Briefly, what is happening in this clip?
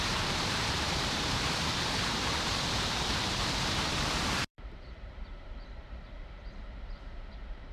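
Wind rushing over the microphone of a camera mounted outside a camper van at highway speed, a loud, steady roar of noise.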